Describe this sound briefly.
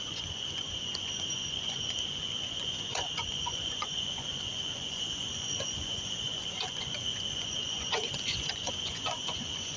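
Steady high-pitched insect chorus, with a few sharp clicks and taps over it.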